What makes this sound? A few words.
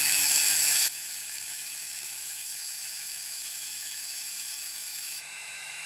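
rotary tool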